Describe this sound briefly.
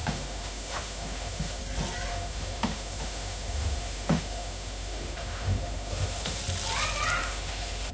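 Oil sizzling around a finely grated mixture frying in a nonstick pan, stirred with a wooden spatula that now and then knocks sharply against the pan.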